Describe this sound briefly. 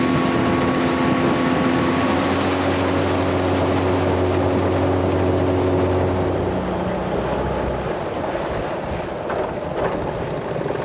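Boat's outboard motor running under way, with a rush of wind and water over it.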